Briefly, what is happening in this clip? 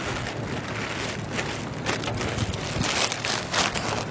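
Rain from a thunderstorm, with wind on the microphone.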